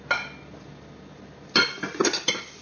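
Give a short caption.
Dishes clinking and clattering while being washed by hand in a sink.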